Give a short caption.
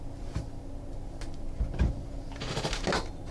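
Hands opening a cardboard trading-card box: the lid is pulled off and the stack of cards slid out and set down, making three soft knocks and a few light scrapes over a faint steady hum.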